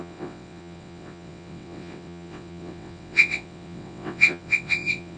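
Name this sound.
multimeter beeper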